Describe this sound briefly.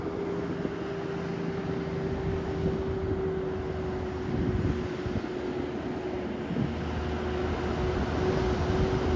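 Loaded heavy truck's diesel engine running steadily on a downhill grade, with a continuous high whine over the engine note.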